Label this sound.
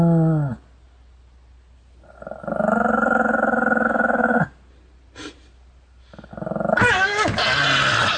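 dog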